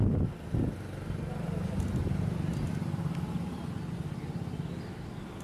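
WAP-7 electric locomotive accelerating with a passenger train, giving off a steady low hum from its traction motors and cooling blowers. A couple of strong low rumbles sound in the first second.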